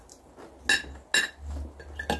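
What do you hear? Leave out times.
Close-up eating sounds.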